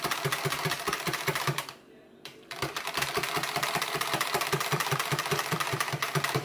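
Hand wire whisk beating a milk-and-yogurt mixture in a plastic measuring jug: fast, even clicking at about eight strokes a second, with a half-second pause about two seconds in.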